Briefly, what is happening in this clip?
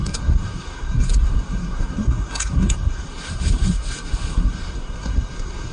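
Wind buffeting the microphone in a gusty low rumble, with a few sharp clinks of a spoon against a metal camping bowl.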